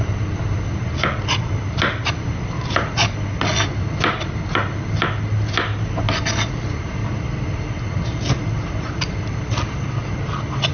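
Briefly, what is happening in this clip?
Chef's knife chopping red bell pepper on a plastic cutting board.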